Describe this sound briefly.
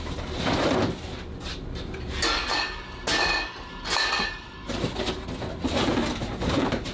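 Glass liquor bottles clinking and knocking against each other as they are lifted out of cardboard cases and stocked. It comes as a run of irregular clinks and knocks, some ringing briefly.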